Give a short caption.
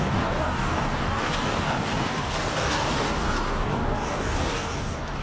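River water splashing and sloshing around wading legs and a hooked steelhead thrashing at the landing net, over a steady low rumble.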